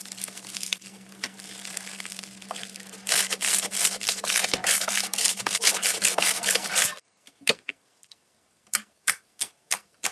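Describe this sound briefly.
Hands squeezing and poking slime.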